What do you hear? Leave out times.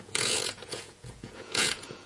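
Patterned cardstock being handled and attached by hand: about a dozen short rasping, ratchety strokes at irregular intervals.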